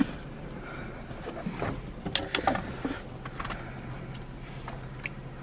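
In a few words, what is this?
gear shifter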